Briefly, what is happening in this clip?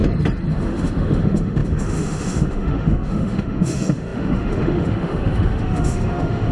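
Railway carriage of a steam-hauled retro train rolling steadily along the track, its wheels running on the rails.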